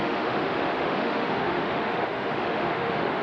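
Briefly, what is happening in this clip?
Steady, loud rush of whitewater rapids: Class 3 river water breaking over waves and holes.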